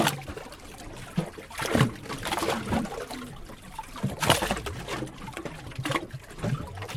Kuopio, Suomi, Matkustajasatama - The waves hit the bay of Kuopio (Sataman laitureihin iskeytyvät korkeat aallot)
Recorder this moment in the middle of June, as the waves hit the Pier at the harbour of Kuopio
Zoom H4n in hand.